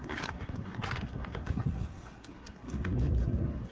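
Footsteps of a person walking while filming, heard as a series of short, irregular steps. A low rumble builds near the end and stops suddenly.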